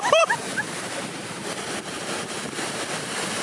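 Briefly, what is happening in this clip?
Heavy hurricane-swell surf breaking and washing on a sandbar beach, a steady rush of whitewater.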